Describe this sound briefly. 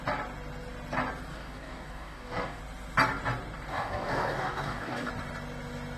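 Liebherr 922 rail-road excavator's diesel engine running steadily.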